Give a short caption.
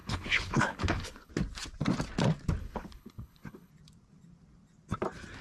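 Irregular knocks, thuds and clatter from hands-on fitting work.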